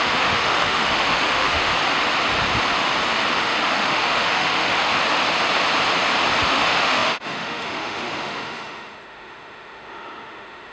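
Kirifuri Falls waterfall rushing with a steady, even noise. About two-thirds of the way through it cuts off and fades to a much quieter forest hush with a few faint high chirps.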